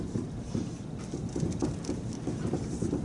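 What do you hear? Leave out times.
Dry-erase marker writing on a whiteboard: an irregular run of short taps and strokes as the letters are formed.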